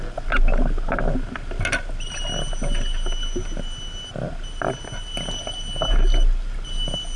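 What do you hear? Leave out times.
Underwater.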